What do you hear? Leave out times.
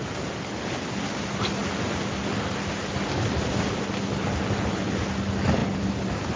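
Wind buffeting the microphone over waves washing against jetty rocks.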